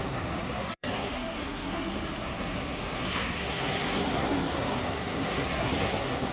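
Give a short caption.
Rough sea surf breaking and washing against a concrete seawall: a steady rush of waves.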